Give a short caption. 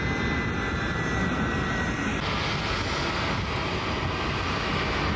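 Boeing 737-900ER's CFM56 turbofans running as the jet heads out: a steady, loud jet rush with a thin whine that dips slightly in pitch.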